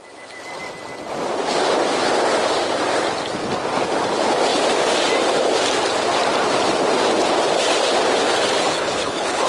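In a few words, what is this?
bow wave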